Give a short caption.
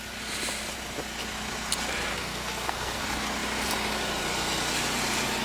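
Small snowblower engine running steadily while the machine clears deep snow.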